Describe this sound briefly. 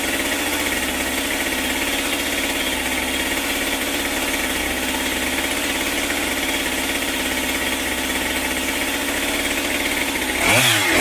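Two-stroke chainsaw engine idling steadily.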